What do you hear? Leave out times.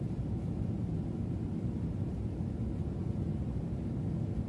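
Jet airliner cabin noise in cruise flight: a steady low roar that stays even throughout.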